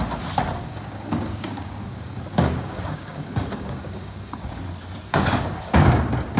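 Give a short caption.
A Mack MRU garbage truck's diesel engine idles steadily behind a McNeilus rear loader. Over it come many loud bangs and thuds as plastic trash carts are knocked against the hopper edge and emptied by hand, and their lids slap shut.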